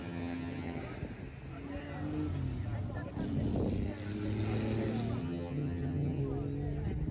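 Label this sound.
car engine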